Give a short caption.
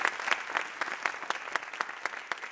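Audience applauding.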